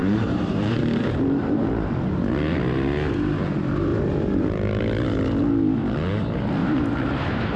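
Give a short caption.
Several motocross bikes racing, their engines revving up and down over one another without a break.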